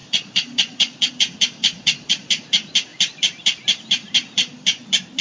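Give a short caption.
A rail (King or Clapper Rail type) calling.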